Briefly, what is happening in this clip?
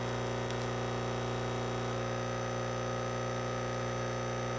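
Nespresso Essenza Mini espresso machine's 19-bar pump humming steadily while it brews a lungo, pushing coffee through the capsule into the cup.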